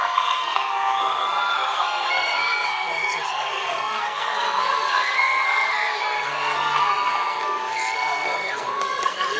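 Audience cheering and shouting, with many high-pitched calls overlapping as a dance couple is introduced.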